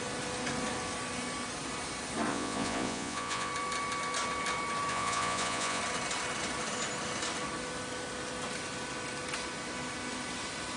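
Horizontal automatic-tie cardboard baler running, a steady mechanical hum from its hydraulic power unit. A loud clank comes about two seconds in, with a few sharp clicks a little later.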